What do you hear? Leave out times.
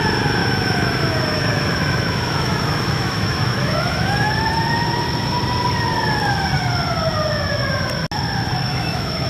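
A siren wailing.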